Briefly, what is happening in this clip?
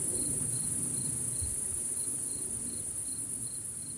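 Night insects.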